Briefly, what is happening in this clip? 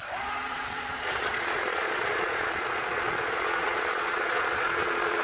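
Ryobi P549 18V brushless cordless chainsaw making two cuts through a log: each time the motor whines up to speed.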